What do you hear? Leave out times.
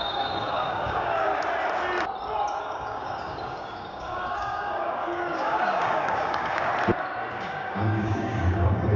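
Live game sound of a basketball game in a large hall: a ball dribbled on the hardwood court and voices of players and coaches calling out, cut abruptly several times as one play gives way to the next.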